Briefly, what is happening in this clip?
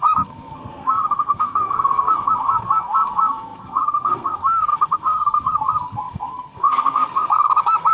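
Zebra dove (perkutut) singing: repeated phrases of rapid, stuttering cooing notes, one phrase after another with short pauses between.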